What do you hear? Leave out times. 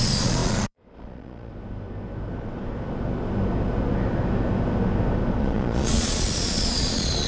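Rome Metro Line A train pulling out of an underground station. Its electric motor whine holds steady.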